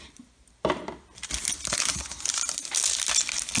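Crinkling and tearing of a baseball card pack's plastic wrapper being torn open by hand. It starts about a second in and grows louder toward the end.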